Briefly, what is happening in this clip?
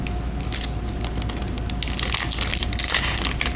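Silvery foil wrapper of a Panini Prizm football card pack crinkling in the hands.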